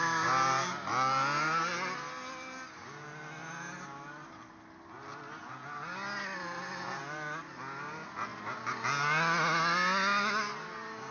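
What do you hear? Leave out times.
Several radio-controlled cars' small engines revving up and down at once as they lap the track, each pitch rising and falling with throttle, swelling louder several times as cars pass close.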